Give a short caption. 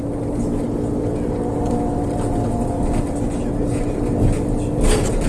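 Irisbus Crealis 18 GNV natural-gas articulated bus running, heard on board: a steady low rumble and hum of the engine and body.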